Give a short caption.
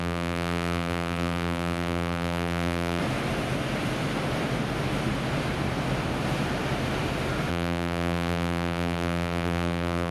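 Car ferry's propeller wash churning the water at the berth, a steady loud rush of water over a low steady hum from the ship's engines as it manoeuvres into the dock.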